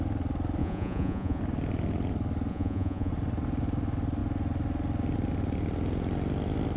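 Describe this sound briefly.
Dirt bike engine running steadily at an even cruising speed, with no revving or stops.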